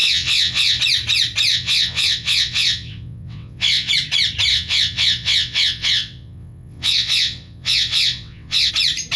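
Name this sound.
parakeet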